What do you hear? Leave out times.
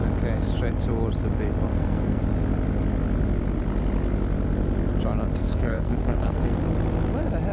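Paramotor's two-stroke engine and propeller running steadily under power, heard from the pilot's seat with wind rushing past.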